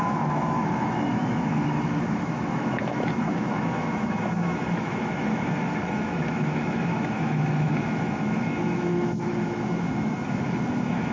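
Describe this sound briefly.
Steady low rumble of distant city traffic heard from high above the street.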